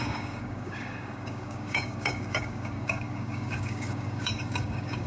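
Table knife cutting a toasted grilled cheese sandwich on a ceramic plate, the blade clinking against the plate about five times, the loudest about one and a half seconds in. A steady low hum runs underneath.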